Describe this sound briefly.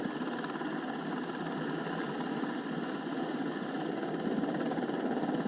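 Small RC helicopter's electric motor and rotors buzzing steadily as it hovers and settles onto the landing pad.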